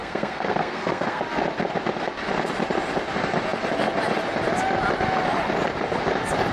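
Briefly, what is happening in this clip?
Fireworks display going off in a dense, continuous crackle of many rapid pops and bangs.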